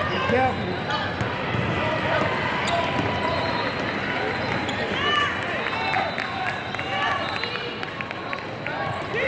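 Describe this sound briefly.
Basketball dribbling and bouncing on a hardwood court, with short sneaker squeaks and a hubbub of players' and spectators' voices echoing in a large hall.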